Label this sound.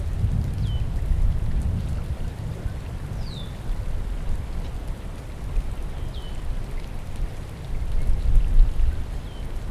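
rain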